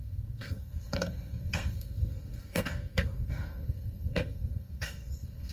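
Irregular light clicks and taps, the loudest about two and a half seconds in, as crumbled white cheese and fingers hit a glass bowl of chopped spinach, over a low steady rumble.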